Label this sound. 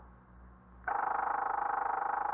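telephone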